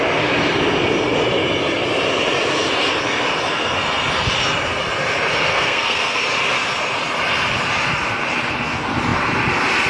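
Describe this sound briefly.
Business-jet turbofan engines running on the airfield.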